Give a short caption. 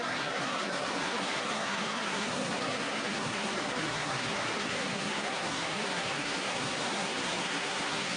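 Steady, even rushing noise of outdoor ambience.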